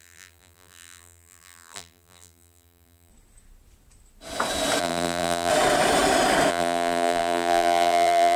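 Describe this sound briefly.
A hand-held router cutting a circle in clear plastic, running steadily.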